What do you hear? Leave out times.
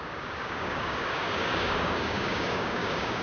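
Ocean surf: waves breaking and washing in, swelling and ebbing in about four slow surges.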